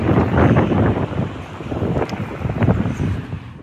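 Wind buffeting a phone microphone outdoors: an uneven rush that comes in gusts, dropping away near the end.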